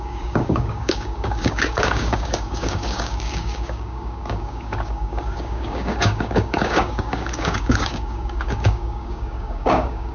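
Cardboard trading-card box and its packaging being opened and handled: scattered clicks, scrapes and crinkling, louder in a few bursts of handling.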